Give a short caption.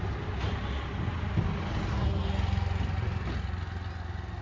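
Road traffic noise: motorcycle and small-vehicle engines running and tyres on the road, with vehicles passing close, a continuous low rumble that swells and eases.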